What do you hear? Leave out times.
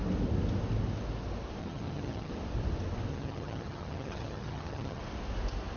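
Steady heavy rain.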